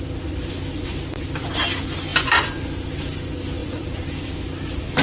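A wire whisk and kitchenware knocking against a ceramic mixing bowl. There is one sharp clink about two and a half seconds in and a few lighter knocks near the end, over a steady low hum.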